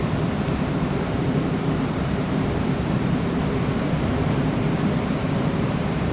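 Steady rushing noise with a faint low hum under it, unchanging throughout.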